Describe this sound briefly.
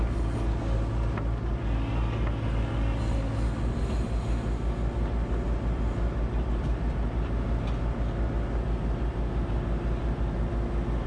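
Kubota KX057-4 mini excavator's diesel engine running steadily at working revs, heard from the operator's cab while the machine levels soil.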